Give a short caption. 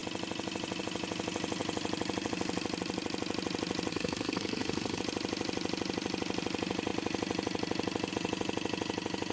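Homemade hot-air Stirling engine running under load, with the fan spinning on its shaft: a steady, rapid mechanical clatter.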